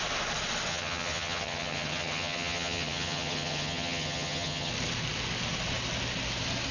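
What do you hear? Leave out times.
Model train running on its track.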